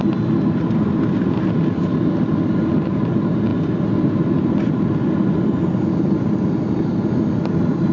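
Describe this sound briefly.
Steady cabin noise inside a Boeing 777-267 climbing out after takeoff: the rush of airflow with a steady hum from its Rolls-Royce Trent engines, heard from a window seat over the wing.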